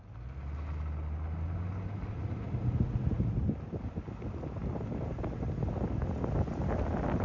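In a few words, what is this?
wind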